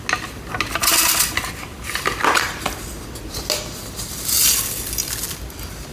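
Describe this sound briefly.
Hands handling small plastic novelty cases: a string of short scrapes, clicks and rustles.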